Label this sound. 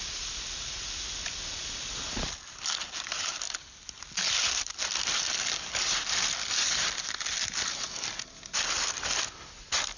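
baking paper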